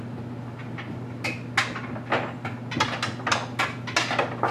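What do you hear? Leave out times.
LG Mega Capacity clothes dryer running with a steady low hum, its drum tumbling a load of stuffed animals.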